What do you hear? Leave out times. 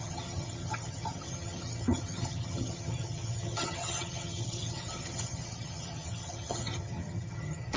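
Batata vadas deep-frying in hot oil in a steel kadhai, a steady soft sizzle.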